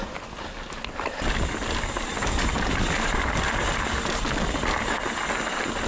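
Mountain bike riding over a rocky gravel trail: tyres crunching over loose stones and the bike rattling, with wind rushing on the microphone. The noise grows louder about a second in, with scattered sharp clicks.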